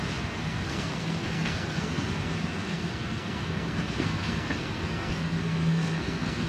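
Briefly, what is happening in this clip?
Freight cars of a long mixed freight train rolling past: a steady rumble of steel wheels on rail, with scattered clicks as the wheels cross rail joints.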